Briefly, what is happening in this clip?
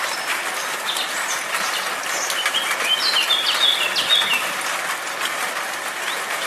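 House sparrow chirping in three short runs of quick chirps over a steady background hiss.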